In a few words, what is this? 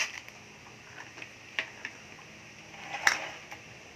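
objects on table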